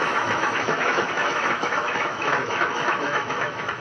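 Audience applause in an old, muffled archival recording: a dense, steady clatter of many hands clapping.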